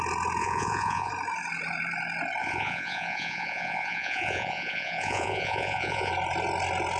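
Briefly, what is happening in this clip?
JCB 3DX backhoe loader's diesel engine running under load as the machine works through mud with its front loader bucket.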